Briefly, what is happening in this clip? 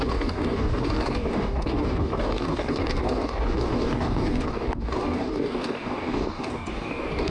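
Decathlon Stilus mountain bike riding a dirt trail: tyres rumbling over the ground with constant small rattles and knocks from the bike.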